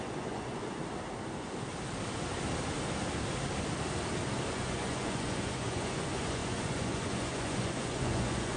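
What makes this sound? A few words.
stream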